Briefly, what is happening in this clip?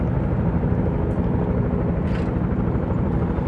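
Light helicopter running steadily on the ground: a continuous engine tone with a fast, even rotor beat.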